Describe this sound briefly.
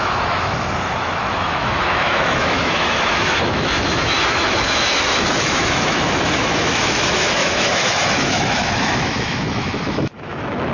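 Jet airliners flying low over the airfield, a loud steady jet-engine roar with a high whine that glides in pitch as each plane passes.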